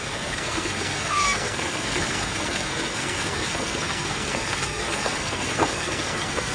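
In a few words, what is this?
parrot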